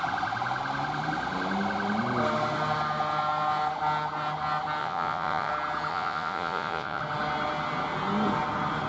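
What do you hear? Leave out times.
Sirens of passing emergency vehicles. First a fire engine's siren wails steadily while its engine rises in pitch as it pulls past.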